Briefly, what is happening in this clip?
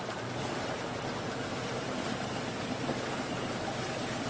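Steady rushing noise of wind and water beside a docking schooner, with a low steady engine hum underneath.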